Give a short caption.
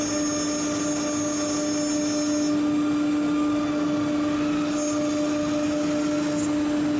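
CNC router spindle running with a steady, even whine while it mills grooves into an MDF door panel, over the hiss of the dust extraction.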